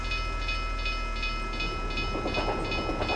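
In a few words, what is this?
crossing bell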